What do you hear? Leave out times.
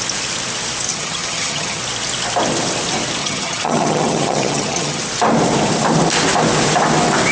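Steady rain-like hiss of water in an indoor diving pool.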